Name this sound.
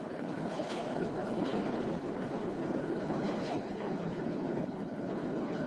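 subway train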